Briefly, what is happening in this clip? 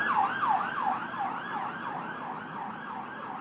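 Emergency vehicle siren: one falling wail.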